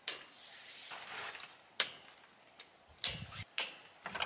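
A series of sharp clicks and knocks, five or so at uneven intervals, with a rustling, scraping noise between the first two.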